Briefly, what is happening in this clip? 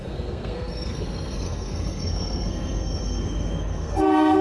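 Indian Railways WDM-class diesel locomotive approaching slowly with a steady low engine rumble.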